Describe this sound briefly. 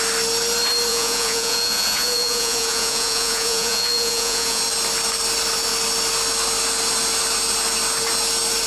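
Henry canister vacuum cleaner running steadily with a constant whine, its floor nozzle worked over carpet.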